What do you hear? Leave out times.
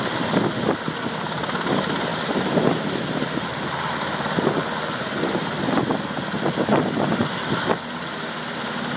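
UH-60 Black Hawk helicopter hovering and descending to land, its rotor and turbine running loudly, with wind buffeting the microphone.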